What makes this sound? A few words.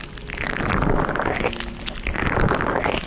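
microphone rubbing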